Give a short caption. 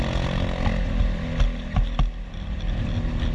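Maxi-scooter engine running while riding, its pitch rising and falling as the throttle opens and closes, over a steady rush of wind noise with occasional short knocks.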